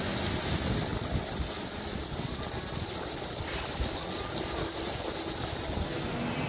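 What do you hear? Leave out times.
Wind buffeting the microphone, an uneven low rumble over a steady outdoor noise.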